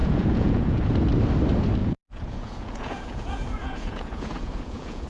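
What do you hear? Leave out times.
Wind buffeting the microphone of a camera on a moving bicycle.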